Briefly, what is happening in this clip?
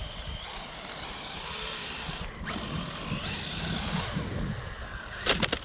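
Small cheap RC car's electric motor whining, rising and falling with the throttle as it drives across pond ice.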